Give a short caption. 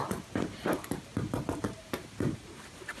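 A kitten's claws scratching and catching on a bedsheet and string toy as it grabs at the string.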